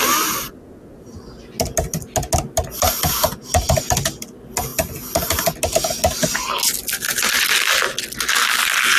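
Mouth chewing a bitten-off piece of raw red onion: a fast run of crisp, crackling crunches, growing denser and louder near the end as a fresh bite is torn from the onion.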